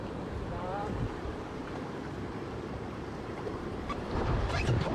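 River water rushing and lapping around an inflatable raft, with wind on the microphone. The splashing grows louder near the end as a paddle strokes the water.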